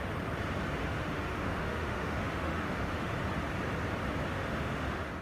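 Steady rushing cabin noise of an aircraft in flight, fading out near the end.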